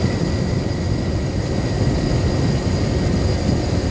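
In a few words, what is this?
car engine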